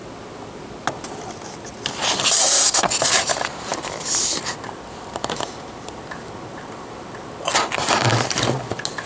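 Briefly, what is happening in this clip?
Handling noise from a hand-held camera: irregular scrapes, rustles and sharp clicks in bursts.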